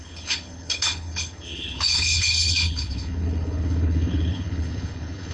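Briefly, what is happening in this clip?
Plastic wrapping rustling and crinkling as bundled steel wardrobe tubes are cut open and unwrapped, with scattered sharp clicks and knocks of the tubes and scissors.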